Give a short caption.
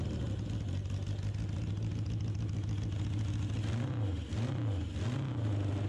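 Air-cooled motorcycle engine in a custom John Deere 317 pulling tractor, exhausting through tall upright stacks.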